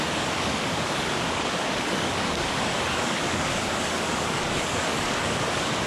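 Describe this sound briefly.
Small waterfall pouring into a plunge pool: a steady rush of falling water that stays even throughout.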